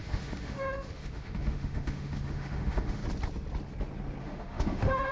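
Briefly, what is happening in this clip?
Electric mountain bike riding down a rough, wet trail: steady tyre and wind noise with frequent knocks and clatter from the bike over bumps.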